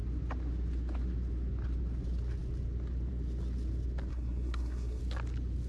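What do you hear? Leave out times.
Steady low rumble of wind buffeting an action camera's microphone, with scattered light clicks and taps over it.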